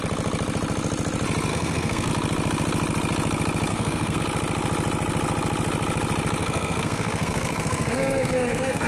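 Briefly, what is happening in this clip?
Small stationary engine running steadily, belt-driving a plunger-type high-pressure agricultural sprayer pump, with a fast, even mechanical pulsing.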